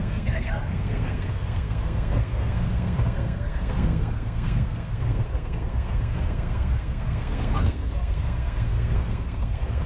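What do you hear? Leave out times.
Low, steady rumble of a Tata Sumo's engine and tyres on a rough, rocky dirt road, heard from inside the cabin, with wind noise on the microphone.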